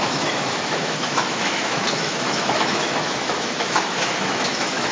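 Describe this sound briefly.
ST036B automatic case-making machine for grey-board boxes running: a steady, dense mechanical clatter with frequent sharp clicks.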